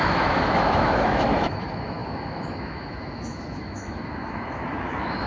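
A car passing on the road, a steady rush of tyres and engine that cuts off sharply about one and a half seconds in. Then a quieter open-air hush with a few faint high chirps.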